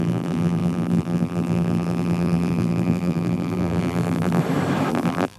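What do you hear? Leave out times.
Jet airliner cabin noise during landing.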